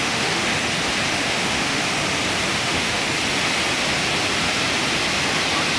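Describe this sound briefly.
Large waterfall crashing over rocks: a steady rush of falling water.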